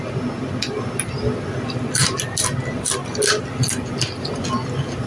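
Eating sounds of a rice meal with raw long beans: irregular crisp clicks and crunches, thickest about two to four seconds in, over a faint low hum.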